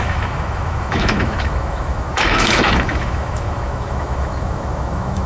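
Worn, little-maintained steel rod linkage of a mechanical railroad interlocking clanking and rattling as it is worked from the tower, with a sharp metallic clank about two and a half seconds in over a low rumble.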